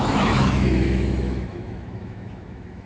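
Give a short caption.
A bus driving past close by.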